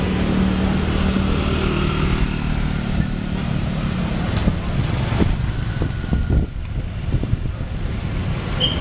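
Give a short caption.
Street traffic of motorbikes and cars passing close by, with an engine hum early on and a motorbike engine sweeping in pitch as it goes by, over a steady low wind rumble on the microphone.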